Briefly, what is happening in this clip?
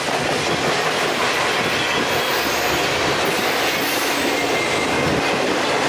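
CSX double-stack container freight cars rolling past on curved track: a continuous rumble of steel wheels on rail, with high wheel squeal from the curve and clicking over the rail joints.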